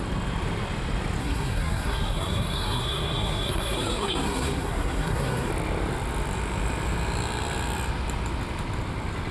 bangalor, karnataka, 24th main street
another recording at the same postion - this time on a monday morning ;-)
international city scapes - social ambiences and topographic field recordings
Bengaluru, Karnataka, India, 14 February 2011